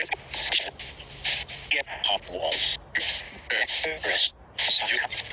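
Spirit box sweeping through radio stations: a choppy stream of clipped radio voice fragments and static, cutting in and out every fraction of a second. The investigators caption the fragments as the phrase "without the flop".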